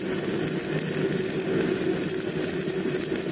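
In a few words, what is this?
welding arc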